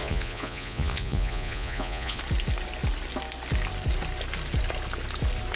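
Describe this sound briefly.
Two eggs frying in hot melted butter in a nonstick skillet: a steady sizzle with many sharp crackling pops throughout.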